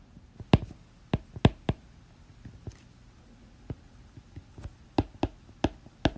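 Pen tip clicking against the writing surface while words are handwritten: a dozen or so faint, sharp, irregularly spaced taps.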